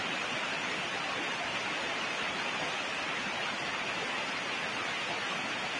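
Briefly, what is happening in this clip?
A steady, even hiss of noise with no change and no distinct events.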